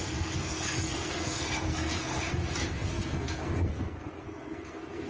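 Steady ship engine-room machinery rumble with a constant hum, with metal clanks as turbocharger parts are handled and one sharp knock about four seconds in. The rumble eases a little near the end.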